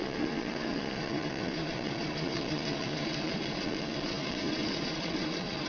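Model Penn Central diesel locomotives rolling slowly past with a steady engine sound.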